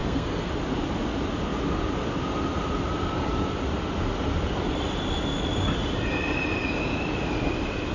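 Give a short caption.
R179 subway car running on the track, heard from inside the car: a steady rumble of wheels on rail.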